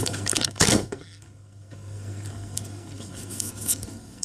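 A drinking glass being set down on a table: a few short knocks and rustles in the first second, the loudest just before the one-second mark, followed by faint handling clicks.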